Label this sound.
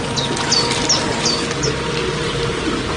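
songbird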